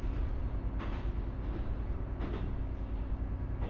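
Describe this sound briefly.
Inside a KiHa 75 diesel railcar running at about 60 km/h: the underfloor Cummins NTA855-R1 diesel engine drones steadily, with running noise from the wheels and rails and scattered short clicks and knocks.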